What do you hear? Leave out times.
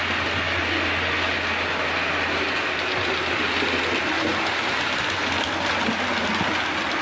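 Train running on track: a steady rushing rumble of wheels with a clickety-clack.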